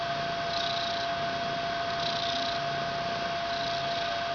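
Mother cat purring while nursing her kittens, over a steady background tone and hiss.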